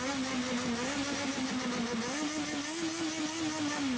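Honda CBX550F's air-cooled inline-four on straight pipes, held at a raised rev with small throttle wobbles. The revs step up about two seconds in and ease back down near the end.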